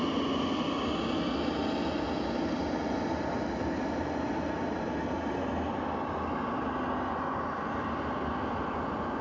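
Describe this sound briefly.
Steady engine-like running of a 1:8 scale radio-controlled Unimog truck as it drives, mixed with the steady hum of a busy exhibition hall.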